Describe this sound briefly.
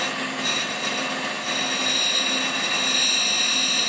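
Tool and cutter grinder, a Russian clone of a Cincinnati No. 2, running with a steady motor hum while an end mill's flutes are sharpened on its wheel.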